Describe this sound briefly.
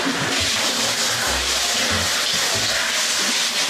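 Handheld shower head spraying water over a wet dog's coat and into the bathtub.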